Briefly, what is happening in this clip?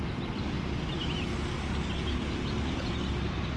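Outdoor lakeside ambience: a steady low rumble with scattered faint, short high chirps of small birds.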